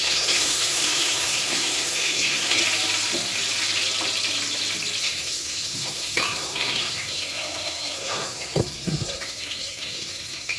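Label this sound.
frying butter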